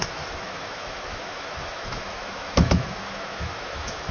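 Computer mouse clicking over a steady hiss of microphone noise: one click just after the start, a quick double-click just under three seconds in, and a faint click near the end.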